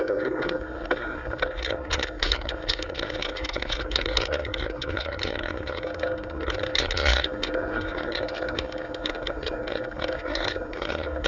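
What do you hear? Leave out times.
Riding a bicycle, recorded from a camera on the bike: a steady low wind rumble on the microphone, with frequent irregular rattles and clicks as the bike and its mounted camera jolt over the tarmac.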